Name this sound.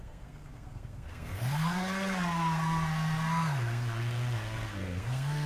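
chainsaw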